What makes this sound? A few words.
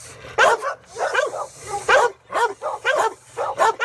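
dog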